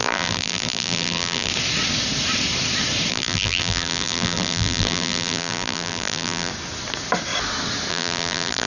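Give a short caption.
Vegetables frying in a cast-iron pan over an open fire.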